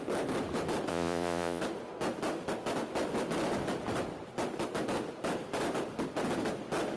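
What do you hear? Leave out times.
Fireworks display in a dense, rapid barrage of aerial shells bursting, loud bangs and crackles following one another almost without a break, like machine-gun fire.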